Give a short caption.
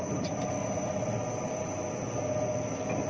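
Automatic steamed-bun forming machine running: a steady mechanical whir with a constant high whine.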